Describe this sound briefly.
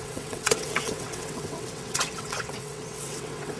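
Irregular clicks from a spincast fishing reel being handled and cranked, about half a dozen, with a quick double click the loudest, over a faint steady hum.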